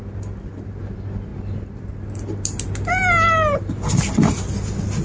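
A young cat meows once, a short, slightly falling cry about three seconds in, while its claws are being clipped. A few small clicks come just before the meow, and a dull knock just after it is the loudest sound. A steady low hum runs underneath.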